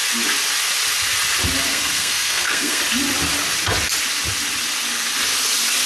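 Rump steak sizzling steadily in a very hot cast iron skillet, a constant frying hiss, with a few light knocks scattered through it.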